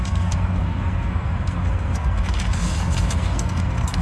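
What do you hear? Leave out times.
Close chewing of wrapped food, with scattered small clicks and light rustling of the paper wrapper, over a steady low rumble of the car.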